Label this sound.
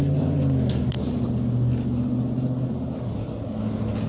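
vehicle engine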